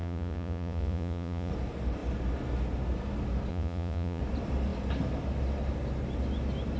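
Diesel engines of hydraulic excavators running steadily as they dig, a constant low rumble. There is a faint knock about four and a half seconds in and a few faint high chirps near the end.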